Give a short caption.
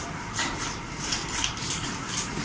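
Cow being milked by hand.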